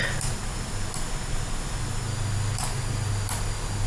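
Computer mouse clicking: four sharp, separate clicks at uneven intervals.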